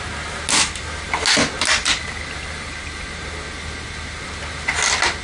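Weihrauch HW99 break-barrel spring air rifle being cocked and loaded: a cluster of sharp metallic clicks about a second in as the barrel is broken open and the spring cocked, then a few more clicks near the end as the barrel is closed.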